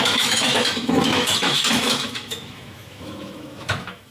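Kitchen utensils and mixer attachments clattering and clanking as someone rummages in a low kitchen drawer for the stand mixer's dough hook, then a single click at the mixer a little after three and a half seconds in.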